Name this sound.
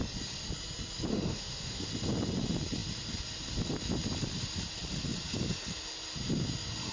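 cordless drill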